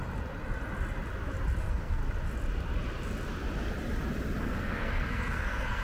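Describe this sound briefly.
Street traffic: vehicles going by one after another over a steady low rumble, several passes swelling and fading.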